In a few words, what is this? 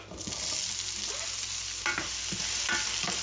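frying onion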